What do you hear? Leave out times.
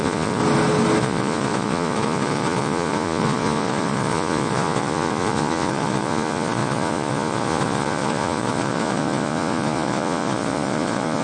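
A John Deere 8R tractor's diesel engine runs steadily under load while pulling a KMC six-row peanut picker, the picker's threshing machinery running with it. Together they make a constant drone with a few held tones.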